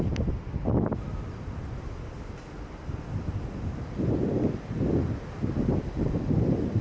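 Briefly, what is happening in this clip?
Wind buffeting a handheld camera's microphone in uneven low gusts over city street noise.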